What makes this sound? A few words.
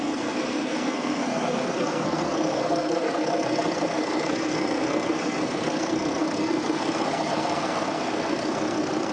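van engine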